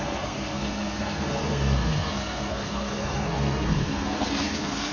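Shower water running steadily into a bathtub: an even, unbroken hiss.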